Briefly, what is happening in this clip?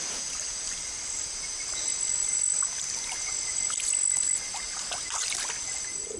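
Creek at night: a steady high chorus of nocturnal insects, with a few splashes as a sitatunga wades through the water.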